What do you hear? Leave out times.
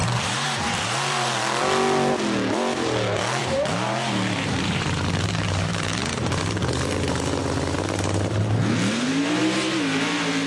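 Mega mud trucks' engines revving hard on race passes through the mud pits, their pitch sweeping up and down again and again.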